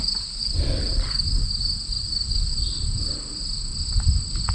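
Late-summer insect chorus: a steady, unbroken high trilling with two pitches. A low rumble runs underneath, and there are a couple of faint clicks near the end.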